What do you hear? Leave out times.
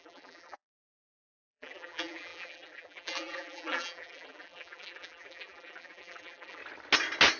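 Metal spatula scraping and clanking against an iron kadai as it stirs a curry, with a steady sizzle and bubbling between strokes.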